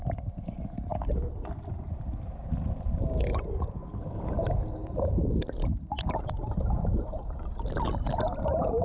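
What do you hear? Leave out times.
Muffled underwater water noise: gurgling and sloshing around a camera held below the surface, with a constant low rumble and scattered knocks.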